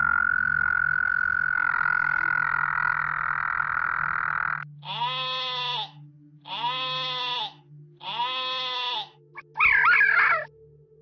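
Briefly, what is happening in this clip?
A run of animal calls.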